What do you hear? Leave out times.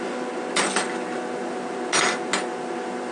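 Small metal hair pins clicking as hair is pinned up into a bun.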